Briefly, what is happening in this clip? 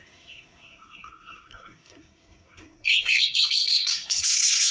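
Budgerigars chirping and warbling in short scattered calls and small rising whistles.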